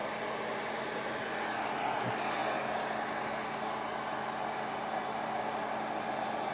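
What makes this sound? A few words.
paint sprayer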